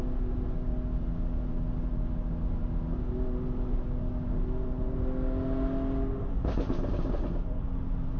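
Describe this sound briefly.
2015 BMW F80 M3's twin-turbo inline-six running through a straight-piped exhaust (M Performance exhaust with secondary cat delete), its revs holding, dipping and rising as it is driven through the bends.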